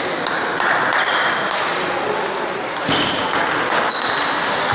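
Table tennis balls clicking irregularly off tables and bats, a dozen or so sharp ticks, some with a short high ring, echoing in a large sports hall.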